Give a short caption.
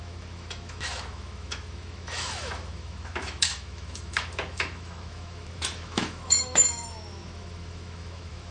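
Hand tools working on car parts.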